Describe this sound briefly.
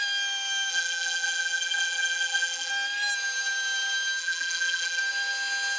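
Rotary tool running at reduced speed in a router jig, its bit cutting through an HPL (high-pressure laminate) sheet with a steady high-pitched whine.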